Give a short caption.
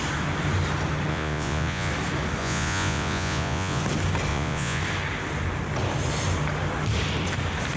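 Ice hockey game sounds in an indoor rink: skates on the ice and occasional knocks of sticks and puck, with brief distant shouts from players over a steady low hum.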